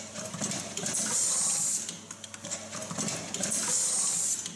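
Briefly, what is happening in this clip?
Fully automatic wire cut, strip and crimp machine (J.A.M. CPR-ZERO-ST-WP) cycling.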